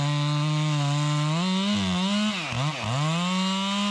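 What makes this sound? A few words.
chainsaw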